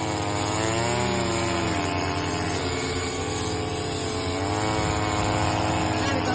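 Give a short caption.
Stihl brush cutter's two-stroke engine running at high speed with a loud hiss as it cuts grass and weeds.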